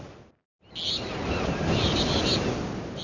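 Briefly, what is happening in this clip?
Birds chirping in short repeated bursts over the wash of surf.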